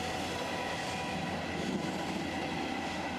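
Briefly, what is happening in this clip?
DSB Me-class diesel-electric locomotive, with its EMD V16 engine, hauling double-deck coaches past at speed. A high-pitched whine is heard as it approaches.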